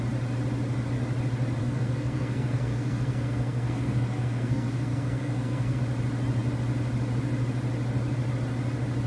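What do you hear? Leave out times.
Steady low mechanical hum with a faint hiss, unchanging throughout.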